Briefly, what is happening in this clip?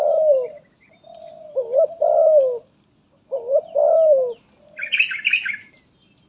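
Spotted dove cooing over and over, its deep notes coming in short groups with brief pauses.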